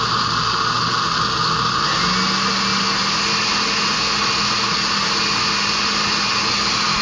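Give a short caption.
Countertop blender running, grinding coconut pieces with water into coconut milk.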